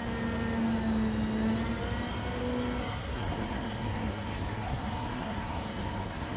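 Gas turbines of an Arleigh Burke-class destroyer running at the pier: a steady drone with a constant high whine.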